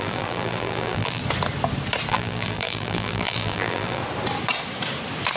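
Sickle blade chopping at a stick on the ground: six sharp strikes at uneven intervals, from about a second in to near the end.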